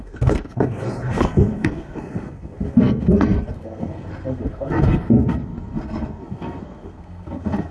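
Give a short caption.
Handling noise from a handheld camera pressed against clothing: jacket fabric rustling and brushing over the microphone.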